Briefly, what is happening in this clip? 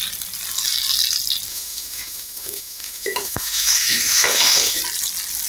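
Chopped onions sizzling in hot oil in a metal kadai, a steady frying hiss.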